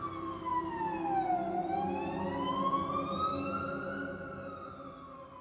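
A wailing siren. Its pitch falls slowly, rises again over a few seconds, and starts to fall once more, over a steady low drone.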